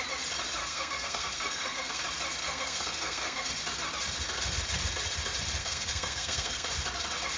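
Hemi V8 in a Jeep LJ started and running rough and clattery, then shut off near the end. The clanking is what the owners take for a probable dropped valve seat after the engine overheated.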